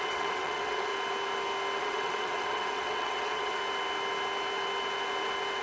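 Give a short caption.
Steady electrical hum and hiss of a running ultrasound scanner, several high steady tones held without change.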